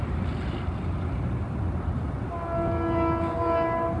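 A train horn sounding a very loud, steady chord, starting about halfway in, over the low rumble of a train on the tracks.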